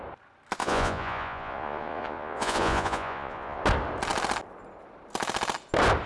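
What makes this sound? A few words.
machine gun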